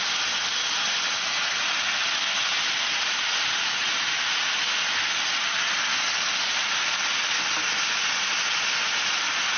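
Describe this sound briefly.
Beef and vegetable stir-fry in black bean sauce sizzling on a preheated cast-iron sizzling platter: a loud, steady hiss.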